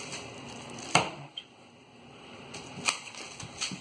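Short, sharp handling knocks, one about a second in and another about three seconds in with a smaller one near the end, as a still-soft epoxy-and-Kevlar composite plate is worked loose from a plastic-wrapped plywood board.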